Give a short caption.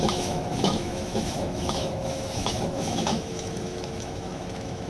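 A metal spatula scraping and clanking against a wok as noodles are stir-fried and sizzle. The strokes come in four bursts of rapid clatter, with stretches of steady sizzling and gas-burner noise between them.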